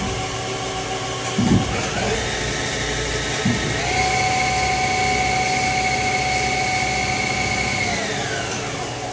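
Haas SL-30 CNC lathe running with its spindle drive whining, stepping up in speed twice after short clunks, holding a high steady whine, then winding down near the end.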